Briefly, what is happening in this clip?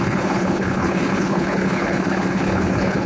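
A heavy truck engine idling steadily, a constant low drone.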